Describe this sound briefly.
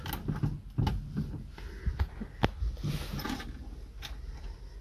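Scattered small clicks, knocks and rustles in a car cabin as the controls of a Wartburg 353W are handled before a cold start.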